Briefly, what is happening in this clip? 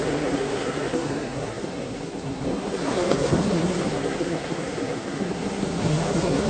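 BNSF freight train of tank cars rolling past on the tracks below, a steady rumble of steel wheels on rail.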